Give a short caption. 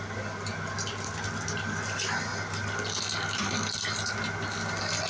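Hot water poured from a metal kettle into a metal pot of chicken in tomato sauce.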